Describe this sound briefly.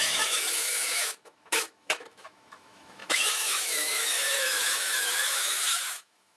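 Cordless circular saw cutting across a hardwood board.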